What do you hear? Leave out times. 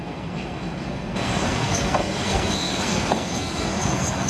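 Alexandria tram cars running on the rails close by: steel wheels rumbling and clattering on the track, with squealing from the wheels.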